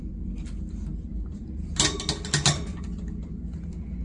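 A quick cluster of clicks and rattles about two seconds in, from a wand toy's stick knocking against wire cage bars as a cat bites and bats at it. A steady low hum runs underneath.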